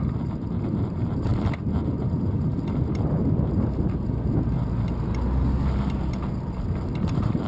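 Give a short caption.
Wind rush and road rumble picked up by a handlebar-mounted camera on a bicycle rolling along an asphalt street: a low, uneven rushing noise.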